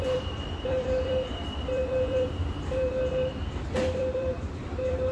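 Metro train door-closing warning: a beeping tone repeating about once a second while the saloon doors slide shut, with a sharp knock about four seconds in as they close. The train's low equipment hum runs underneath.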